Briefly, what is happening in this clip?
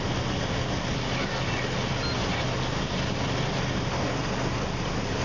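Small pea- to marble-sized hail and heavy rain hitting a vehicle, heard from inside it as a loud, steady, unbroken noise.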